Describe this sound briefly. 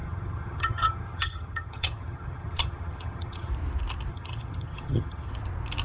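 Scattered small metallic clicks and clinks of a socket on a long extension, turned by hand to snug down the knock sensors in the block valley of an LS V8. They sound over a steady low background rumble.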